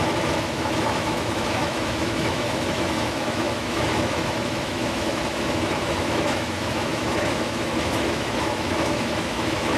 FACTORY Industrial Shredder
Here is an industrial shredder which is shredding shoe sole for recycling purposes.